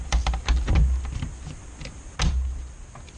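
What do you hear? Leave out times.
Irregular clicks, taps and knocks of a sheet-metal LCD monitor chassis being set down onto the touch screen's metal frame and shifted into place.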